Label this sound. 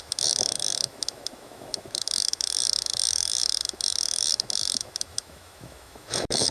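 fishing reel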